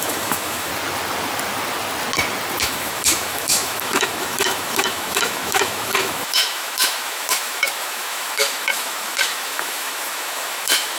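Hand-held stone hammer striking glowing iron on a boulder anvil, forging an axe: a series of sharp, briefly ringing blows, about two a second, starting about two and a half seconds in and thinning out near the end.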